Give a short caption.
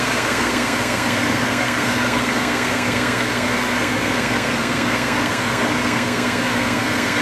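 Seydelmann K120 AC8 bowl cutter running empty with a steady mechanical hum and a constant low tone.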